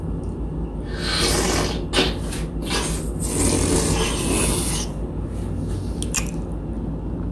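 A person slurping runny red Jell-O off his fingers: two long breathy slurps through pursed lips, with a couple of small wet clicks from the mouth.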